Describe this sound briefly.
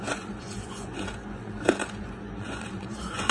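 Lump charcoal being bitten and chewed.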